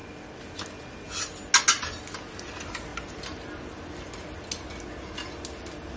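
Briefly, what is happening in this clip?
A metal spatula clinking and scraping against a wire oven rack and baking tray while baked fish are turned over.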